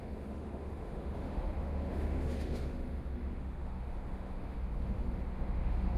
金斗宮, 頭城鎮外澳里 - Coast
Sound of the waves, Traffic Sound, Birdsong, Hot weather